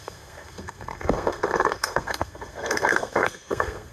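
A run of small, irregular clicks and rattles in two clusters, about one and a half seconds in and again near three seconds. The stand mixer is not running.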